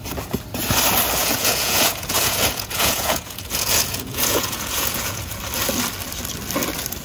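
Plastic bag crinkling and rustling as it is pulled open inside a cardboard box and a scoop is dug into the powdered fertilizer. It is loudest in the first half, then softer crinkles.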